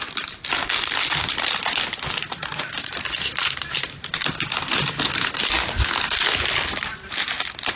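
Foil wrapper of a Panini Mosaic baseball card pack being torn open and crinkled by hand, a continuous irregular crackling.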